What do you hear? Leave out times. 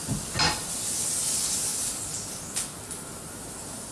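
Butter sizzling as it melts in a hot frying pan.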